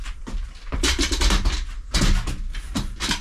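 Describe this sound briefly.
A support prop being set and tightened against a foam insulation panel glued to a bare metal van roof: a run of clicks, knocks and rubbing.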